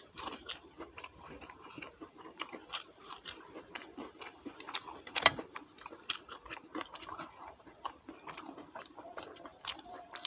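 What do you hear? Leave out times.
A person eating a rice meal by hand: chewing.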